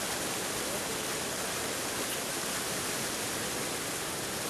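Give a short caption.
Steady rushing of a flood-swollen creek running fast and high.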